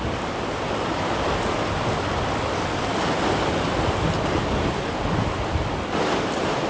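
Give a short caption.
Steady wash of sea surf, an even rushing noise with no distinct events.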